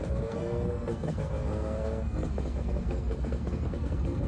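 Small two-stroke twin engine of a Daihatsu Fellow kei car revving as the car pulls away, its buzzing note climbing in pitch, then breaking off about two seconds in and picking up again at a lower pitch.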